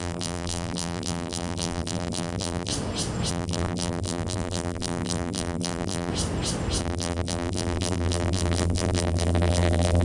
都蘭村, Donghe Township - Cicadas and Frogs
Cicadas sound, Frogs sound, Traffic Sound
Zoom H2n MS+ XY